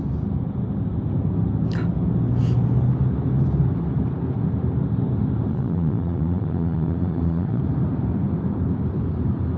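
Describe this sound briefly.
Steady low rumble of a moving car heard from inside the cabin, with a few faint clicks.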